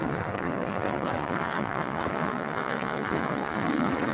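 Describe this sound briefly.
Saab JAS 39 Gripen fighter jet flying overhead: loud, steady jet engine noise that swells and eases slightly as it passes.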